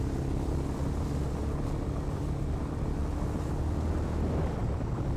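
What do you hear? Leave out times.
Motorcycle engine running steadily at road speed, its note holding even, under heavy wind rumble on a helmet-mounted camera's microphone.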